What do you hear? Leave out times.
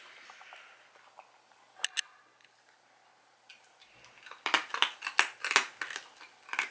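A dachshund crunching hard dental treats.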